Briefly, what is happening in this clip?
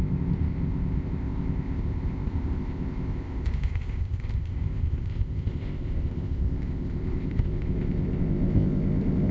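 Cabin sound of a Boeing 737-800 landing on a wet runway: a steady low rumble of engines and airflow.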